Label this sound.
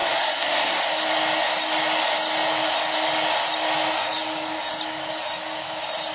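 CNC router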